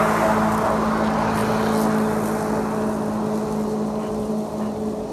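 Greenworks 60V battery self-propelled lawn mower with an X-blade running as it cuts grass: a steady electric hum with a whirring rush. It is loudest as it passes close, then fades as it moves away.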